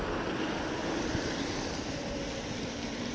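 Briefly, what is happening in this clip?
A car overtaking a bicycle from behind.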